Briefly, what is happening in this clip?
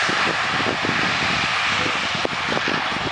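Airbus A400M's four Europrop TP400 turboprop engines running at take-off power, a loud steady propeller and turbine noise as the aircraft lifts off the runway.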